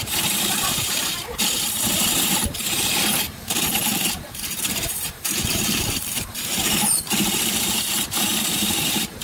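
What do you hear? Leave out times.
Wood lathe spinning a segmented glued-up wooden blank while a turning gouge cuts into it, making a steady hissing, scraping cutting noise over the lathe's running motor.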